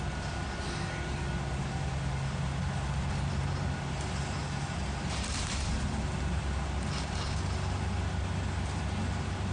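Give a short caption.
Bus engine and drivetrain droning inside the passenger cabin: a steady low rumble with a faint whine above it, shifting in pitch a few times as the bus slows and pulls away.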